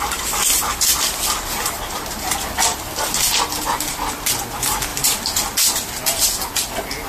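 Two dogs playing: faint panting and quick, uneven scuffs and ticks of paws on concrete.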